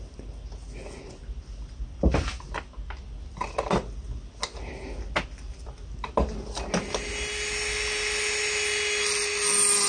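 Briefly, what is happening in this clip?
A screwdriver clicks and scrapes against rivets on the enamelled steel wick holder of a Haller kerosene stove.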